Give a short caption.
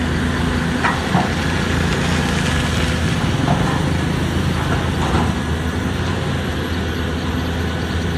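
Heavy diesel engines running steadily, from a Caterpillar 320D excavator and a loaded dump truck, with a few sharp metallic knocks.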